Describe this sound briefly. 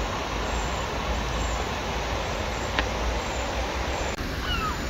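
Steady hiss of flowing river water with wind rumbling on the microphone.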